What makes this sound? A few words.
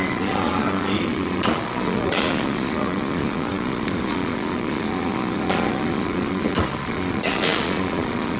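baseball bat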